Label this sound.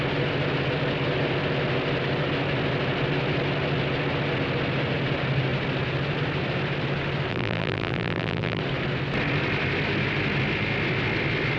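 engine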